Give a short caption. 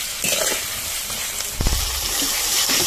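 Tomato and onion masala sizzling as it fries in a metal kadai, with a metal spatula stirring and scraping and knocking against the pan.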